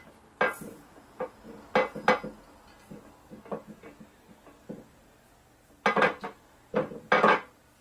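Aluminium inner primary casting clanking against a steel workbench as it is handled and shifted: a string of separate metallic knocks, each with a short ring, the loudest few coming close together near the end.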